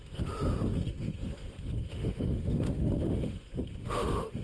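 Mountain bike rolling fast down a loose, rocky gravel track: tyres crunching over stones and the bike rattling, with wind buffeting the microphone. A couple of sharp knocks come near the end as the wheels hit rocks.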